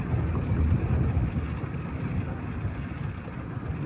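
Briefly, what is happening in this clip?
Road and engine noise inside a moving car's cabin: a steady low rumble that swells and eases in loudness.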